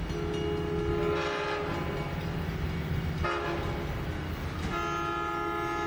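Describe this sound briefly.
An approaching Long Island Rail Road diesel train rumbles steadily.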